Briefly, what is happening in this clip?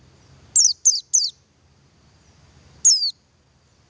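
Male buxtoni white-eye (pleci buxtoni) giving its call.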